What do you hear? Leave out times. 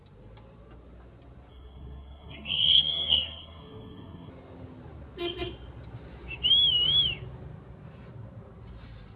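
A car's engine and road noise run inside the cabin.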